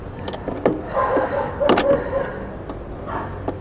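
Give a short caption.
Scattered clicks and knocks of hands fitting wires and terminals inside the plastic battery compartment of a Neuton electric lawn mower.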